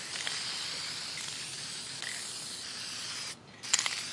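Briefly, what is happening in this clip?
Aerosol spray can of toner hissing as it sprays a wooden table leg.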